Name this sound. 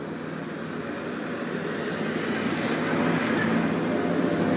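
train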